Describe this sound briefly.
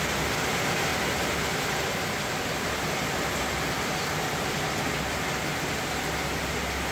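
Steady rush of wind-driven rain and gusting wind from a passing hurricane storm band.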